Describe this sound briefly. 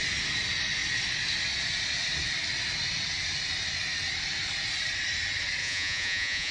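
Pressure-washer lance spraying foam and water onto a motorcycle.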